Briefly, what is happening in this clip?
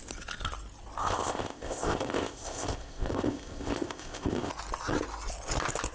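Thin slabs of hard colored ice being bitten and chewed.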